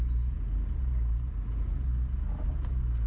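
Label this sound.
SUV engine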